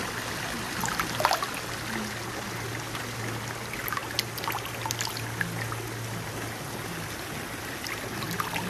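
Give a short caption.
Hot-spring water pouring in a thin, steady stream from the inlet into an open-air bath.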